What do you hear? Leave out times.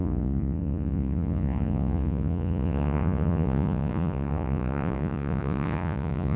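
Steady drone of a propeller aircraft's engine, its pitch slowly falling as it goes.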